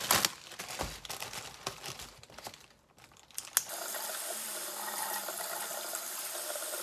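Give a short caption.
Kitchen tap running water into a stainless-steel sink while a pot is rinsed, with knocks and clatter of cookware.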